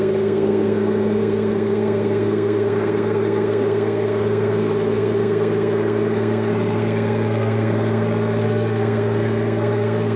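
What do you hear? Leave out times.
Small helicopter running at ground idle on the pad.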